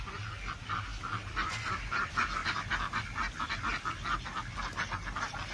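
A flock of domestic ducks quacking, many short rapid quacks overlapping, busiest in the middle.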